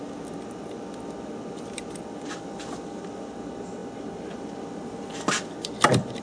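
Small metal hand tools clicking and clinking as a screwdriver bit is handled and fitted, over a steady background hum. A few faint clicks come midway, and a handful of sharp clicks with one knock near the end.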